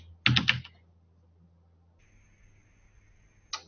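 A few quick computer keyboard keystrokes about half a second in. Later there is a faint steady high whine for about a second and a half, then a single click near the end.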